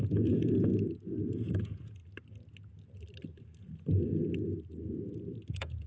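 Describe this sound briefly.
Muffled underwater rumbling and gurgling of water moving around a camera in a waterproof housing, coming in uneven surges.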